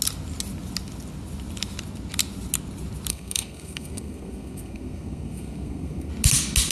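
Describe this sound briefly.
Sharp metallic clicks of snap ring pliers and a steel snap ring being handled. They come scattered.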